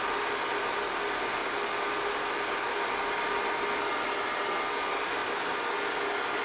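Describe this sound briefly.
Yanmar tractor's diesel engine running steadily under way, heard from inside the cab.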